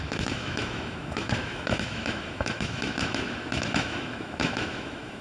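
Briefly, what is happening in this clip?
Aerial fireworks bursting and crackling.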